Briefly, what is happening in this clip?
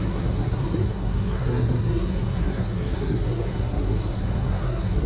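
Singapore Circle Line MRT train heard from inside the carriage: a steady low rumble of the train running on the rails, with a wavering hum over it.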